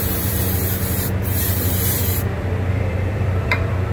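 Aerosol brake parts cleaner hissing as it is sprayed onto a brake caliper to clean off brake dust and grease: two sprays with a brief pause between, cutting off about two and a half seconds in. A steady low hum runs underneath, and there is one sharp click near the end.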